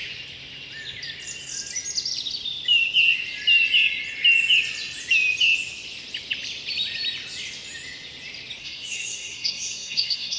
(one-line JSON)
{"title": "Beselich Niedertiefenbach, Ton - pond in forest, morning birds chorus", "date": "2010-06-03 06:00:00", "description": "pond in forest, early morning, bird chorus, distant churchbells from two villages, a plane.", "latitude": "50.45", "longitude": "8.15", "altitude": "251", "timezone": "Europe/Berlin"}